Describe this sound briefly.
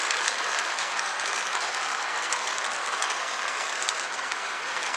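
O-gauge model train cars rolling past on the track.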